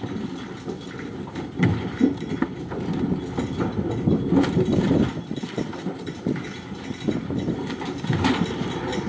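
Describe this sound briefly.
Cattle hooves clattering and knocking on the livestock trailer's metal floor and ramp as the cows unload, in an uneven run of thuds. A truck engine idles steadily underneath.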